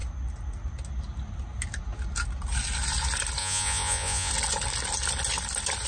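An egg tapped on a small non-stick pan, a few light clicks. About two and a half seconds in it drops into hot oil and begins frying with a dense, crackling sizzle that grows louder.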